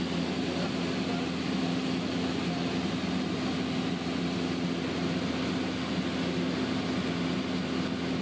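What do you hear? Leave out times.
Cabin noise of a light high-wing propeller aircraft in cruise flight.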